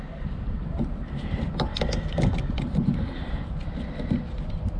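Handling noise of white thread seal tape being wrapped onto the threads of a brass pipe fitting: a run of small clicks and crinkles, thickest in the middle, over a low steady rumble.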